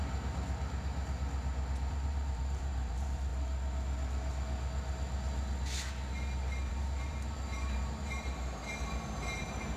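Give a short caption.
Norfolk Southern EMD SD60 and SD70M diesel locomotives passing close with a steady deep engine rumble, hauling a long loaded freight.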